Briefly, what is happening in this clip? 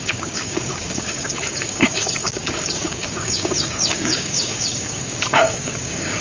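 Close-up eating sounds: wet chewing and lip-smacking clicks in quick clusters.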